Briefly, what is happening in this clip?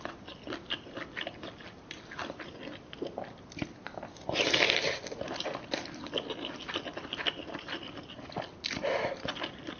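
Close-miked eating sounds of noodle soup: steady wet chewing and mouth smacks on noodles and vegetables.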